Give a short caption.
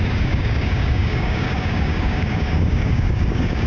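Ferry's engines running as the hull pushes through broken lake ice: a loud, steady low rumble under a continuous rushing hiss.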